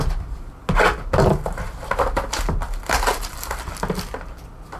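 Hands handling a sealed cardboard trading-card box on a table: a few sharp knocks and scrapes, with crinkling of packaging between them as the box is opened.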